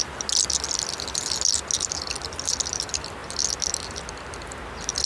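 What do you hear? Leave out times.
Locks of hair rolled and rubbed between fingertips close to the microphone during a hair-cracking scalp massage: a crackling rustle that comes in stretches, with short pauses between them.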